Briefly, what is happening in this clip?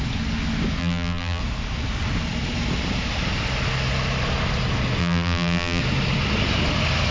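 Lifted Ford Excursion super jeep on oversized low-pressure tyres pulling away.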